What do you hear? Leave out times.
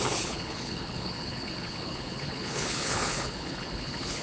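Insects chirping steadily, with several short slurps of soup and noodles as people eat from bowls.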